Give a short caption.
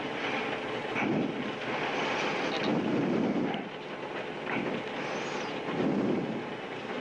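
Subaru Impreza WRX STi rally car's turbocharged flat-four engine running near idle with short throttle blips, heard from inside the cabin.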